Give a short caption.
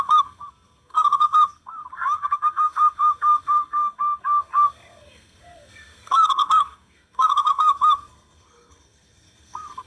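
Zebra dove (perkutut) cooing over and over.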